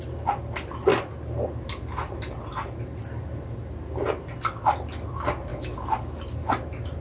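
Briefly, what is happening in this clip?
Cherry tomatoes bitten and chewed close to the microphone: a long, irregular run of short sharp mouth clicks.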